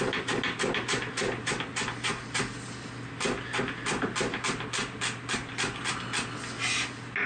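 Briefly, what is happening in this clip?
Kitchen knife cutting celery stalks on a cutting board.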